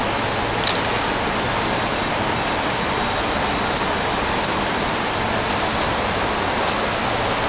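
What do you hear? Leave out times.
Small knife cutting into raw duck breast fat on a wooden board: faint, scattered light ticks and scrapes.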